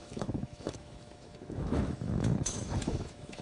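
A ratchet and 8mm socket working the bolts of a car's plastic under tray, with a few scattered clicks and knocks of the tool and the panel being handled.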